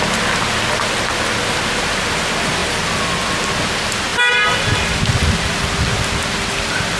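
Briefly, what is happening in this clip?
Steady rain falling on wet pavement and foliage.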